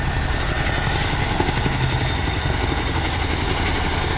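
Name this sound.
helicopter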